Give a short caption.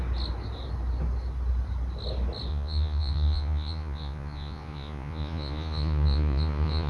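Crickets chirping.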